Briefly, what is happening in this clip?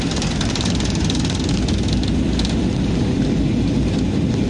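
Passenger jet cabin noise during the landing rollout: a steady rumble of engines and wheels on the runway.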